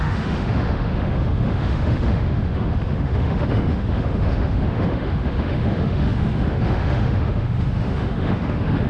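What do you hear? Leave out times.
Wind rushing over the microphone of a camera moving along a road, a steady low rumble, with road and vehicle noise mixed in.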